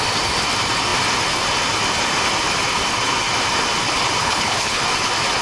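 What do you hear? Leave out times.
A few clicks of handling.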